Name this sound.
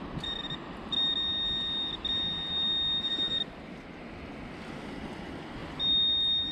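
pinpointer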